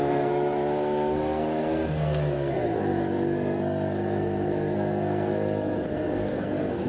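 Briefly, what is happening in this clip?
Classic motorcycle engine under way, heard from the rider's seat.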